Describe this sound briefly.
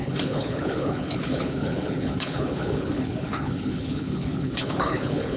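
Food stir-frying in a wok: sizzling over a steady low rumble, with scattered sharp clinks of a utensil against the pan.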